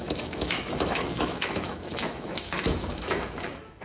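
Heavy steel chain and padlock rattling and clanking as the chain is yanked by hand against the locked cabinet doors, testing that it holds. Irregular clanks throughout, the loudest about two and a half seconds in.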